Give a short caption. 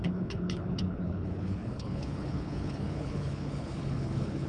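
An engine running steadily.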